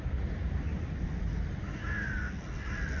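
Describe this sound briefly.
Crow cawing repeatedly.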